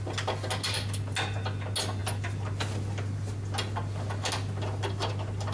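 Irregular small clicks and ticks of a bolt, washer and hand wheel being fitted and screwed onto a lawn mower's lower handle bracket, over a steady low hum.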